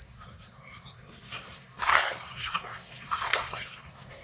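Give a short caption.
Water splashing and sloshing in several separate swishes.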